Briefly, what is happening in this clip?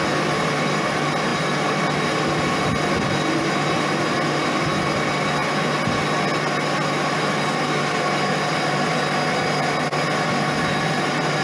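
Homemade metal lathe switched on with a click.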